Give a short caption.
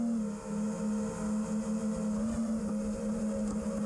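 Brushless motors of a 5-inch FPV freestyle quadcopter whining steadily with brief rises in pitch as the throttle moves.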